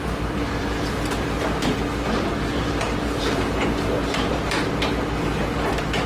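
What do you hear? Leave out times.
Hard plastic console and bodywork panels on a motorcycle's dash clicking and knocking as they are worked back into place by hand.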